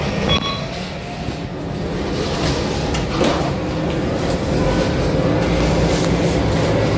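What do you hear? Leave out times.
Inside the cabin of a MAN A22 Euro 6 diesel single-deck city bus on the move: a steady low engine and road rumble.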